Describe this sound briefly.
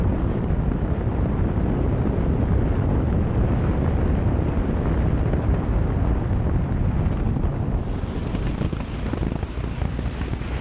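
Wind noise on a motorcycle-mounted microphone while riding a Honda Varadero V-twin along a gravel road, with the engine and tyres on gravel underneath. The noise eases briefly a few times.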